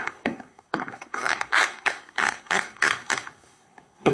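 Fingers rubbing and squeezing a latex balloon: a run of short rubbery scrapes, about three a second through the middle, with one more near the end.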